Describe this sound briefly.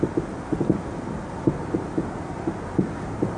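Distant fireworks going off.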